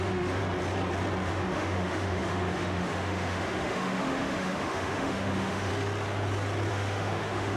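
Antique Oliver tractor engine running steadily under heavy load while pulling a weight-transfer sled.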